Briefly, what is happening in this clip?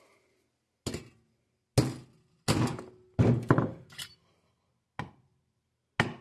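Hammer blows on a steel percussion-cap punch and die, punching and forming a cap from 0.004-inch copper sheet.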